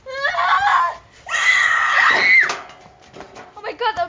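A girl's voice shouting, then one long, high scream of about a second that cuts off sharply; another shout starts near the end.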